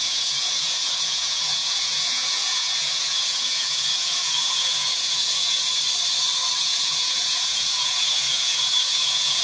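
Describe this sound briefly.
Sawmill log band saw running, a steady high-pitched whine over a hiss.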